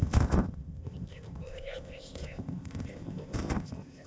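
Wind buffeting the microphone of a camera on a parasail rig high over the sea: a steady low rumble with two sudden loud blasts, one about half a second in and one near the end. Voices talk faintly under it.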